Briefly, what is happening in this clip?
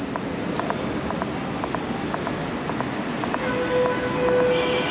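Busy street traffic, with buses passing close by and vehicle horns sounding.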